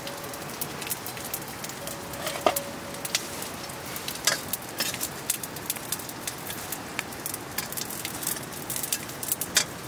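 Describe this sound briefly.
Open wood fire crackling, with frequent sharp pops and snaps over a steady hiss.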